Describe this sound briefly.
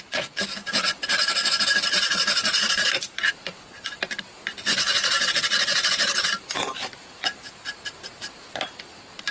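Steel screwdriver working against the metal housing and stator of a disassembled electric motor: scattered taps and knocks.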